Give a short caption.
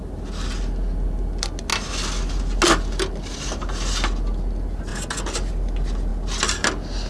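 Small clicks, knocks and metal clinks of a red hurricane lantern and a long lighter being handled on a slatted aluminium table, with a few short rustles.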